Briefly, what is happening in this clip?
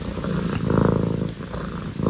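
A domestic cat purring steadily while being stroked.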